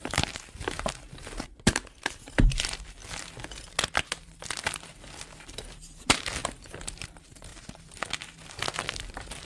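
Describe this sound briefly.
Dyed gym chalk being broken and crushed by hand: dry, crisp crunching and crumbling, with many sharp cracks at an irregular pace as blocks snap and chunks are squeezed to powder between the fingers.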